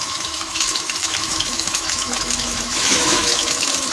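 Masala-coated fish pieces shallow-frying in hot oil in an iron karahi: a steady sizzle with a dense crackle of popping oil.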